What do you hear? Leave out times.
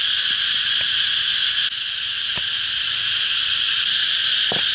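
Dense chorus of insects buzzing and trilling, with a few sharp clicks of stones knocking together as rocks are handled.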